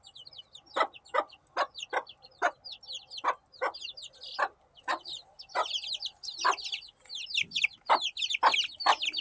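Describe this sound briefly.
Chickens.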